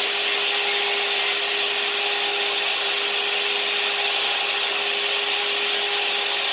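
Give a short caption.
Electric rotary carving tool with a small burr bit grinding into hardwood, its motor whining steadily under a hissing cut.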